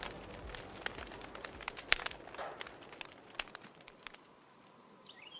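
Small wood campfire crackling, with irregular sharp pops and snaps, which stops about four seconds in. Near the end a bird gives a quick series of short chirps.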